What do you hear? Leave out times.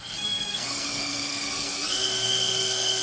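Power drill with a 3/16-inch bit drilling a hole.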